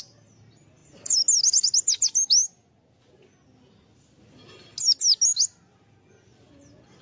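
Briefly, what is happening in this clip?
White-eye (pleci) singing.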